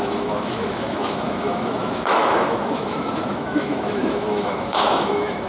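A baseball smacking into a leather glove twice, about two and a half seconds apart, each sharp pop with a short echo.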